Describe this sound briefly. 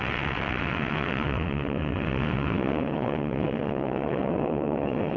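Boeing 777's jet engines rumbling loudly through touchdown and the landing rollout, with wind on the microphone.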